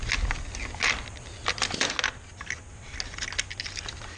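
Small ice-fishing jigs clicking and rattling against each other and a clear plastic compartment box as fingers sort through them. The clicks are irregular, and the sharpest comes near the end.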